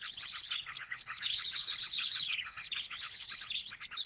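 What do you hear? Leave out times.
Bird-lure recording of many small songbirds calling together: a dense, unbroken mix of rapid chirps, trills and whistles, the kind of noisy small-bird combination played to draw birds in for trapping.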